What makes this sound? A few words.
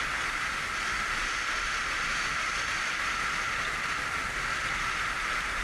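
bicycle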